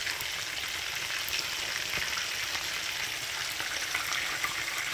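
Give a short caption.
Chicken drumsticks sizzling in hot oil in a frying pan: a steady sizzle with many small crackling pops.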